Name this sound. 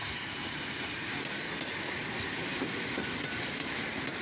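train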